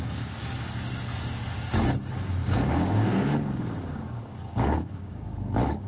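A 6.7 L Cummins turbo-diesel inline-six in a 2014 Dodge dually running through a 5-inch stainless exhaust with the emissions equipment deleted. It is revved once, rising and falling in pitch about three seconds in. Several short thumps sound over the engine.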